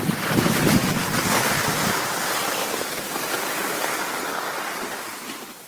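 Rushing noise of riding a snowboard downhill: wind buffeting the microphone and the board sliding and scraping over packed snow. It dies down near the end, followed by a single short knock.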